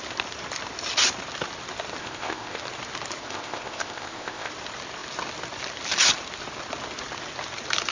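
Abaca leaf sheath being torn into strips by hand: short, dry ripping rasps about a second in, again about six seconds in, and a double rip near the end.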